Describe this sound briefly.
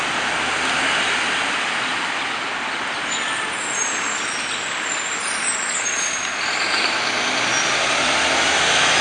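Garbage truck's diesel engine running as it drives off and passes.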